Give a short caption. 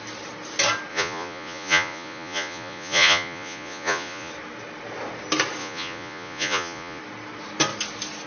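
Metal ladle clinking and scraping against a stainless steel pot as soup is stirred, in irregular clinks throughout. A steady low hum runs underneath.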